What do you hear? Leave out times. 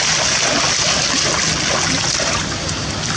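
Shallow rainwater splashing and sloshing as a monkey wades through it. It comes in two spells.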